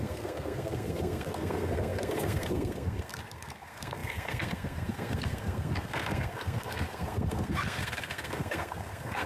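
Sea wind buffeting the microphone in uneven gusts, with a few light clicks from the spinning reel in hand.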